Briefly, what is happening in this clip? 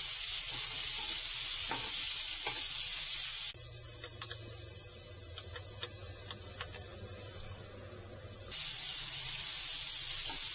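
Sweet corn kernels sizzling as they fry in olive oil in a non-stick pan, stirred with a steel spoon that scrapes and clicks against the pan.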